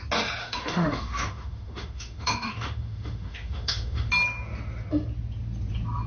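Metal spoons and chopsticks clinking and scraping against ceramic bowls as two people eat. There is a string of sharp clinks, several of them ringing briefly, over a steady low hum.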